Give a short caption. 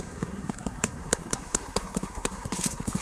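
Off-road motorcycle engine running as the bike rides over a rocky trail, under a rushing noise.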